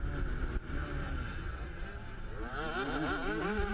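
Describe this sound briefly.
2008 Yamaha YZ125's single-cylinder two-stroke engine revving hard, its pitch rising and falling repeatedly as the bike races around a motocross track. The sound dips sharply for an instant several times.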